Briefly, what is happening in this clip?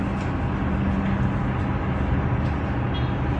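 Steady low rumble of city traffic heard through a window, with a constant low hum and a few faint clicks.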